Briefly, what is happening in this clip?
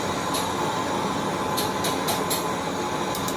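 Steady roar and hiss of a gas torch flame heating a pan of molten lead, with a few light metal clinks from the tools and cast lead pieces.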